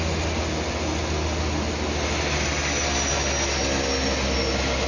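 Propeller plane's engines running at low power while taxiing after landing, heard from inside the cabin: a steady low drone, with a faint high whine that falls slightly about halfway through.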